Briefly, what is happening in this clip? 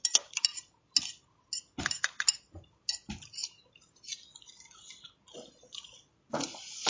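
Metal spoon clinking and scraping against a bowl in short, irregular strikes, some with a brief ring, with wet eating sounds in between.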